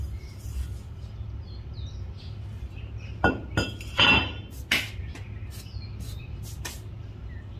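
Cast-iron brake rotor being set down on concrete: a handful of metal clanks and clinks between about three and a half and five seconds in, the loudest ringing briefly. Faint bird chirps earlier.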